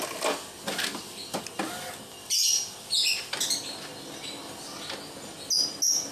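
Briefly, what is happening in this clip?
Canon MP198 inkjet printer running a nozzle check print: a quiet steady motor hum.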